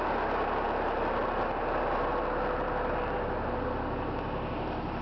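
Rear-load garbage truck's engine running steadily at idle, an even mechanical drone with a faint steady hum, heard from beside the back of the truck.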